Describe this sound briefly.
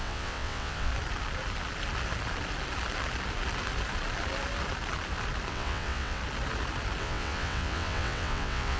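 Steady rain falling and pattering on surfaces, with a low rumble underneath.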